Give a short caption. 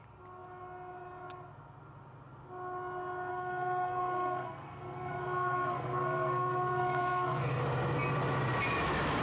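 Caltrain diesel passenger train sounding its multi-note air horn in four blasts, long, long, short, long: the standard signal for a grade crossing.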